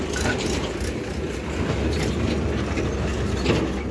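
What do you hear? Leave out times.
Diesel tractor engines running steadily with a low, even hum, overlaid by scattered clanks and rattles.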